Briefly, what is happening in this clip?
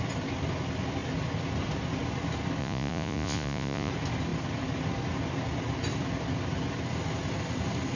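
Metal spatula stirring meat in a steel frying pan of brown sauce, with a few light clicks against the pan, over a steady low hum.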